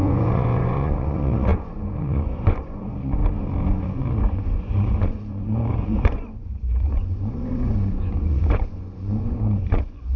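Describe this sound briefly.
Jet ski engine running at speed over choppy sea, its pitch rising and falling again and again as the throttle is worked. Several sharp slaps break in as the hull hits the waves.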